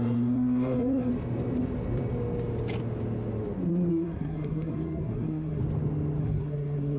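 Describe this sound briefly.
Honda Accord Coupe's 3.0-litre V6 with an OBX catback exhaust, resonator and muffler deleted, heard from inside the cabin while driving.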